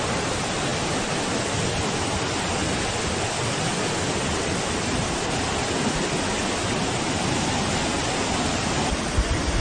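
Flash-flood water rushing down a desert wadi: a steady rush of churning, muddy water. Near the end a louder, uneven low rumble comes in.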